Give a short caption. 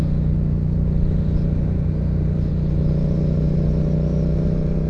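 2016 Yamaha MT-07's 689 cc parallel-twin engine, fitted with a Yoshimura exhaust, running steadily while riding.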